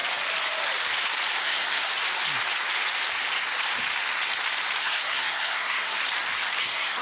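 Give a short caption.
Studio audience applauding steadily, greeting the performers as they are introduced.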